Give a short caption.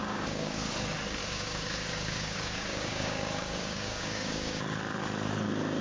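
Engine-driven pressure washer running, its steady engine note under the loud hiss of the high-pressure water jet. The hiss grows and drops abruptly several times.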